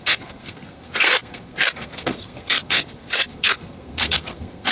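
Cordless drill driving screws into wooden pallet planks, heard as a run of short, sharp bursts at about two a second, the longest a little over a second in.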